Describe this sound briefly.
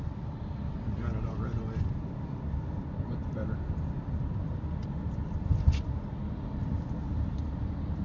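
Steady low rumble of a car driving, heard from inside the cabin, with three brief knocks spread through it.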